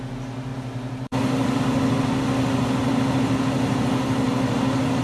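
Steady hum with a hiss at a gas stove where whole eggplants are being charred over the flame. It comes in suddenly about half a second in, after a quieter room hum.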